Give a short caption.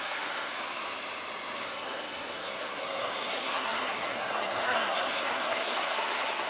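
Jet engines of a Boeing 737-800 airliner running as it moves along the ground close by: a loud, steady roar with a whine.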